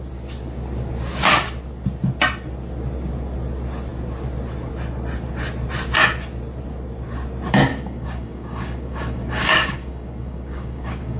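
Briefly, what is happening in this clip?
Kitchen knife cutting through a winter melon and knocking onto a bamboo cutting board.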